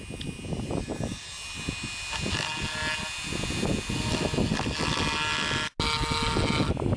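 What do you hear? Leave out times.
Dremel rotary tool with a small cutter bit grinding cured Flex-Tec HV epoxy filler off a wooden window sash. The motor gives a high whine over a rough grinding noise.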